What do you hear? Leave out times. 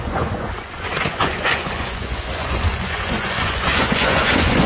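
Electric rock-crawler buggy with a Tesla drive motor crawling over leaf litter and sticks. The tyres give a rustling, crackling noise that swells and fades, with wind buffeting the microphone.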